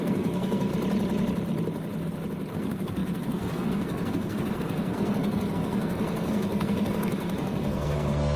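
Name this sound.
engine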